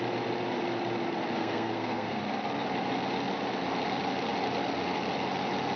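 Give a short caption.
Multi-engine modified pulling tractor's engines running at a steady low speed as it creeps forward to tighten the sled chain.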